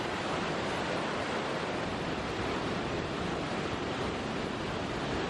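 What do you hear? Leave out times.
Steady rushing roar of white-water rapids pouring over granite ledges at Screw Auger Falls on the Bear River.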